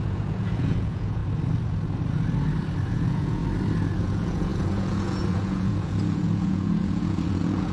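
A motor or engine running steadily with a low hum, its speed unchanged throughout.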